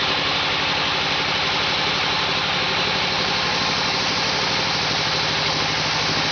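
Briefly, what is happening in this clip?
Vertical band sawmill running steadily, its blade sawing lengthwise through a large damar (Agathis) log: a constant machine hum under a loud, even hiss.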